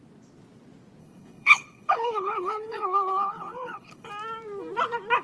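Beagles play-fighting: one gives a sharp yip, then a long wavering whine of about two seconds, a shorter whine, and a few quick yelps near the end.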